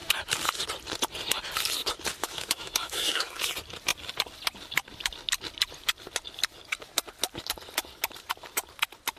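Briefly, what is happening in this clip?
A man eating roasted pig leg close to the microphone: rapid, wet lip smacking and chewing throughout.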